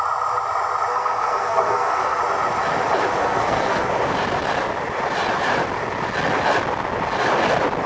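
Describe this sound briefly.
A train running over the track, with wheels rattling over the rails.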